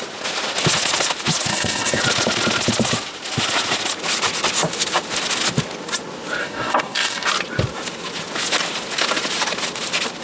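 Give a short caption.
A crystal radio's black base panel being handled and wiped with a cloth rag on a paper-covered bench: irregular clicks and taps over rubbing and rustling.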